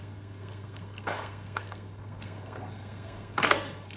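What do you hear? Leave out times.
Small metal parts clinking and knocking against an aluminium door rail as a side-fixing pivot unit is fitted into it: a handful of light clicks and taps.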